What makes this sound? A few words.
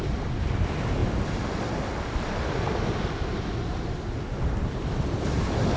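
ocean waves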